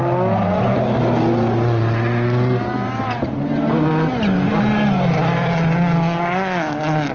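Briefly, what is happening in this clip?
Rallycross cars racing: engines revving hard and rising and falling in pitch through the gears, several cars heard at once.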